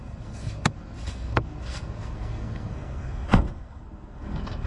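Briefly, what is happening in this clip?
Plastic clicks and knocks of a 2022 Chevrolet Silverado's fuse panel cover and interior trim being snapped back into place and handled.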